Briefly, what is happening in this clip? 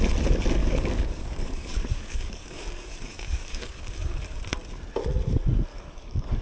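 Gravel bike riding over a grassy forest trail: steady tyre noise with scattered clicks and rattles from the bike.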